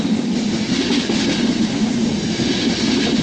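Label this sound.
passenger train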